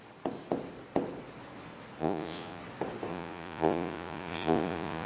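Pen writing on the glass screen of an interactive display board: irregular sharp taps as the tip strikes the surface, with faint scratching between strokes.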